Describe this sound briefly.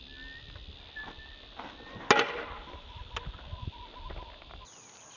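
A fastpitch softball bat striking a ball off a batting tee.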